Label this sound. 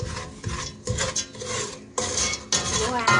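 stirring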